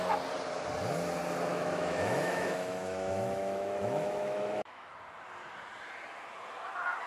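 Car engines running and revving with several short rises. After a break about four and a half seconds in, a car comes in with its tyres squealing as it loses grip on the oil-slicked track, loudest near the end.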